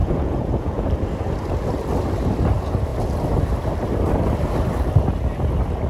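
Wind buffeting the microphone over small waves washing onto the shore, a steady rushing noise.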